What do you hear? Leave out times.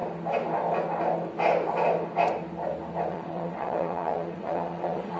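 Fetal Doppler monitor's loudspeaker playing an unborn baby's heartbeat: a fast, steady, even whooshing pulse over a steady electrical hum.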